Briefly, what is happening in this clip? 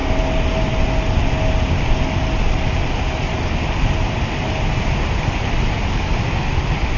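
A passenger train running along the track by the lake.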